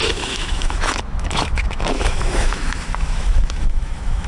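Paper transfer tape on a vinyl decal crinkling and crackling as it is handled and peeled back from a car's body panel, a series of sharp crackles, over a steady low rumble.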